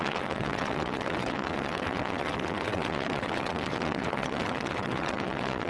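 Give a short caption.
Wind buffeting the microphone of a camera mounted outside a moving car, over steady road and tyre noise.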